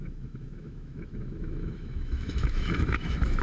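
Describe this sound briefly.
Train rolling right over a track-level microphone.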